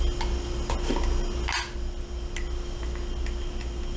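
A plastic spoon tapping and clicking against a glass pan while stirring a hot liquid: scattered light taps, with one sharper knock a little before the middle. A faint steady hum runs underneath.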